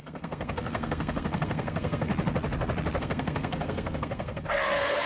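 Helicopter rotor chopping: a fast, even chatter over a low hum, fading in at the start. About five seconds in it gives way to a short, loud hiss that cuts off abruptly.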